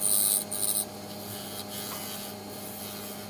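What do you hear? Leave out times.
Wood lathe running with a steady motor hum while a hand-held turning tool cuts into a spinning figured-maple blank.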